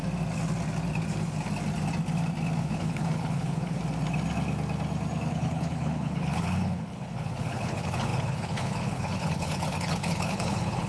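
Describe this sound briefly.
Built 350 cubic-inch V8 of a propane-fed, Blazer-based rock-crawling truggie running steadily as the rig crawls over rocks.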